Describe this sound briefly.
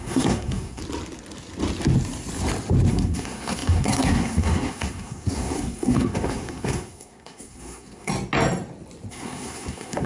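Cardboard and plastic packaging handled by hand: packing tape torn from a cardboard carton, the flaps worked open, and plastic bags crinkling.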